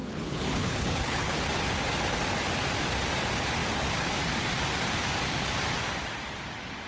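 Coupled E5 and E6 series Shinkansen passing through the station without stopping: a loud, even rushing noise builds over about a second, holds steady for about five seconds as the cars go by, then fades as the tail passes. The pass seemed slow for a through train, as if under a speed restriction.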